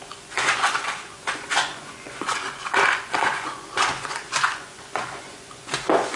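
Plastic packaging rustling and crinkling as it is handled, in irregular bursts, starting about half a second in.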